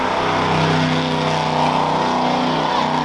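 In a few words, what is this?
truck engine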